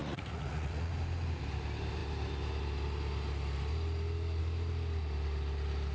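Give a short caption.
Car engines at low speed.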